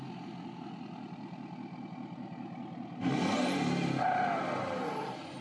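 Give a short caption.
2011–2014 Ford Power Stroke 6.7 L V8 turbodiesel idling at the exhaust tip.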